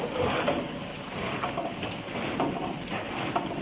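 Automatic soap cartoning machine running, a steady mechanical clatter of repeated clicks and clacks from its moving parts.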